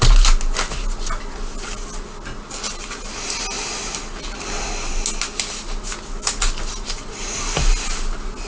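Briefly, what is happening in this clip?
Gloved hands handling a trading card and its plastic holder.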